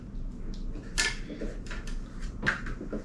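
Handling noise from a ring light and its tripod stand: soft scrapes and light clicks as the power cord is wound around the metal stand pole, with a sharper click near the middle and another about two and a half seconds in.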